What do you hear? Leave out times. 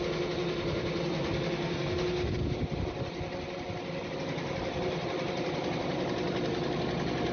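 Two-head computerized embroidery machine stitching, its needles striking in a fast, steady rhythm over the continuous hum of the machine.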